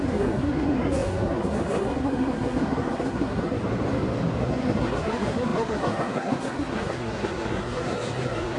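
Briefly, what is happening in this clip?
Intermodal freight train cars rolling past: a steady loud rumble of steel wheels on rail.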